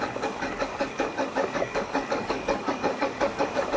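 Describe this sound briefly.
Exmoor Steam Railway-built 12¼-inch gauge steam locomotive hauling four coaches, working hard with a rapid, even beat of exhaust chuffs as it runs onto a 1 in 50 climb.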